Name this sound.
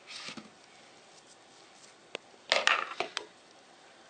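spoon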